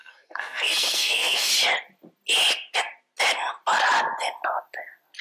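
A woman speaking into a microphone in short phrases with brief pauses, in a language other than English.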